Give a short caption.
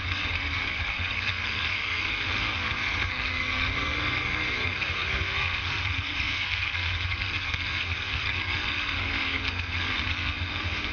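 Motorcycle engine heard from on board while riding, under heavy wind buffeting on the microphone. The engine note rises and falls with the throttle.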